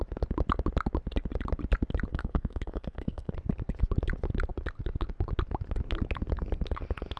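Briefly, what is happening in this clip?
ASMR mouth sounds mixed with tapping: a dense, rapid run of clicks and smacks that goes on throughout.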